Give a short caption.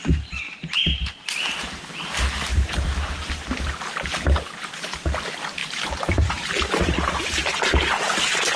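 Someone wading along a shallow, sandy creek: irregular water splashing and sloshing around the legs with each step.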